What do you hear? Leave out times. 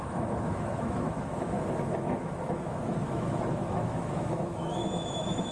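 Loud, dense wash of live rock concert sound in a large arena, the band and crowd blurred together into a distorted roar.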